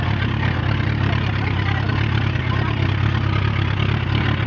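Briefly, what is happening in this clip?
Outrigger bangka boat's engine running steadily underway, a constant low drone over an even hiss of wind and water.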